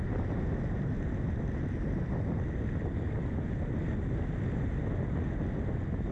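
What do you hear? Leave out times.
Steady wind buffeting the microphone on a sailboat under way, over the rush of water past the hull and bow wave.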